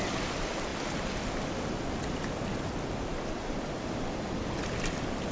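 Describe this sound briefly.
Shallow surf washing in and out over the sand, rising a few times as waves wash up, with wind rumbling on the microphone.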